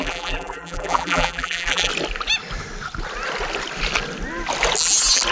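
An angler wading in shallow water, with light sloshing and a louder splash about four and a half seconds in. Small birds chirp in the background.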